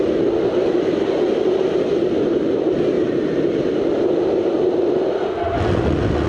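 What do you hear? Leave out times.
Wind rushing over a helmet camera on an unpowered hang glider in flight: a loud, steady rush with a droning hum.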